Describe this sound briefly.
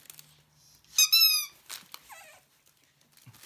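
Rubber squeaky toy squeaking in short bursts as a pug puppy plays with it: single squeaks and quick runs of several, loud and high-pitched. Stretches of rustling and crinkling fall between them.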